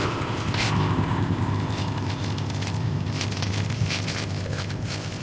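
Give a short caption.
Precast concrete fence posts clunking and scraping as they are handled and loaded onto a truck bed: a scatter of short knocks.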